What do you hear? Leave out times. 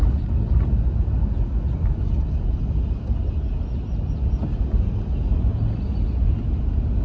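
Mercedes-Benz car driving slowly, a steady low rumble of engine and road noise heard from inside the car.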